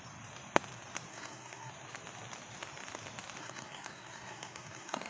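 Light rain pattering on leaves: a steady hiss with many scattered small drip ticks and a few louder drops, the sharpest about half a second in. The sound drops away abruptly just before the end.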